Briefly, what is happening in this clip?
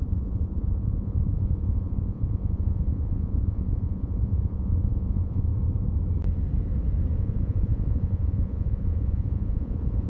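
A car driving at a steady speed: a low, even rumble of engine and tyres on the road, with no revving or change in pace.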